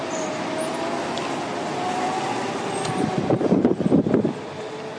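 Go-kart engines running on the track, a steady whine that wavers slightly in pitch, with a louder, rougher stretch of about a second between three and four and a half seconds in.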